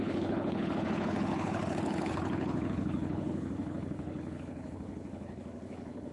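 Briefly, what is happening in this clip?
Motor vehicle engines passing by on the road.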